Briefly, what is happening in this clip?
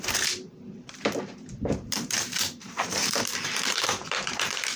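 Close-up crinkling and rustling of a blue transparent plastic sheet and paper being handled and pressed onto a journal page.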